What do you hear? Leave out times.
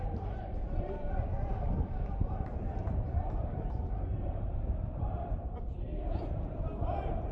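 Marching crowd.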